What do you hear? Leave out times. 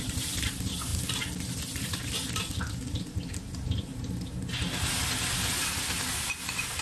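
A cleaver chopping and scraping perilla leaves on a wooden chopping block, a few separate knocks and clatters.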